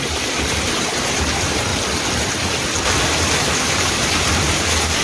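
Heavy rain pouring steadily onto the ground and pavement, with rainwater runoff running across the ground. It gets a little louder about three seconds in.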